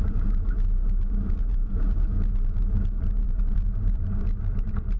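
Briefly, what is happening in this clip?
An open-top off-road vehicle driving along a dirt road: its engine runs steadily, with a heavy low rumble beneath it and the tyres rolling on dirt and gravel, picked up by a camera mounted on the outside of the vehicle.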